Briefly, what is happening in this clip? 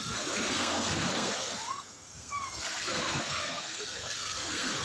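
Small waves breaking and washing up a sandy beach.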